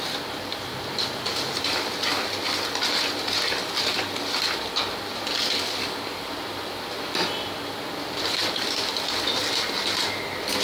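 Wire balloon whisk beating thick sweetened strained yogurt in a plastic bowl, its wires clicking and scraping against the bowl in a quick, irregular rhythm, with one sharper knock about seven seconds in.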